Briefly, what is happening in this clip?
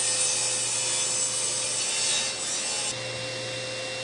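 Table saw running and ripping rough lumber to width: the blade cuts through the wood with a continuous hissing saw noise over the steady hum and tone of the saw's motor.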